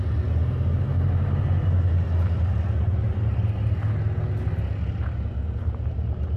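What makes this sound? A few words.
engine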